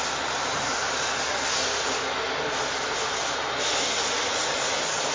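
Radio-controlled model Liebherr crawler dozer running as it pushes sand with its blade: a steady mechanical noise from its drive and tracks, with a low hum underneath that drops out near the end.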